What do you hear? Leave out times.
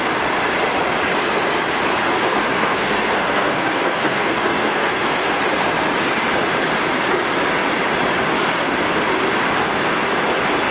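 Freight train of railway tank cars rolling past close by: loud, steady noise of steel wheels running on the rails.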